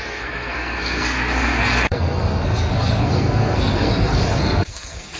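Wind rushing through the trees' leaves and branches, with small birds chirping over it in quick repeated calls. The rushing cuts off abruptly about four and a half seconds in, and a single sharp click follows.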